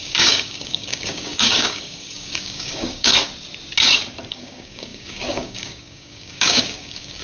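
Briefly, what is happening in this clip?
Metal spatula scraping and clacking against a metal wok while stir-frying carrot and cucumber strips in spice paste, over a low sizzle.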